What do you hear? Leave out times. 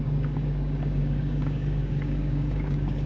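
Steady low hum of a car's engine idling, heard from inside the cabin, with a few faint clicks and taps.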